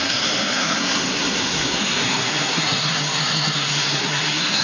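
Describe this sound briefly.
Northrop F-5's J85 turbojet starting.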